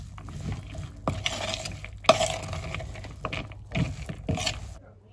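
A spoon stirring chatpatey, a dry mix of crunchy noodles and chopped vegetables, in a bowl: a scraping rustle with several clinks of the spoon against the bowl. It stops about four and a half seconds in.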